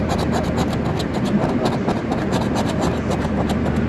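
A coin scratching the coating off a lottery scratch-off ticket in quick, steady repeated strokes.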